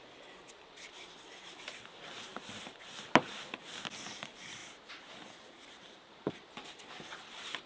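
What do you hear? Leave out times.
Irregular light knocks and taps of hands working a sheet of rolled-out dough on a floured wooden board, with a dozen or so sharper knocks scattered through.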